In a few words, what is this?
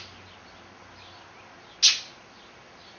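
mockingbird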